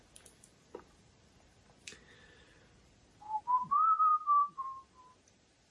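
A man whistling a short phrase of a handful of notes about three and a half seconds in, stepping up in pitch and then drifting gently down. A couple of faint clicks come before it.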